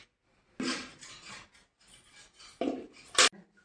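Steel mug knocking and scraping against a metal bucket as melted paraffin wax is scooped out, with one sharp metallic clink near the end.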